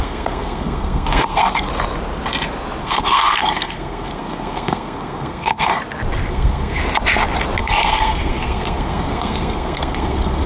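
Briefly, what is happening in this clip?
Hands handling raw spice-rubbed chicken on sliced onion in a tray: scattered light taps and clicks against the tray, with a few louder short handling noises.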